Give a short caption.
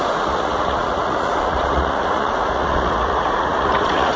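Steady rush of flowing river water around a canoe heading into a rapid.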